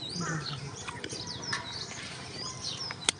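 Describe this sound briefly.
Small birds chirping and twittering in many short, quick calls, over splashing and sloshing from hands and a net working through shallow muddy water.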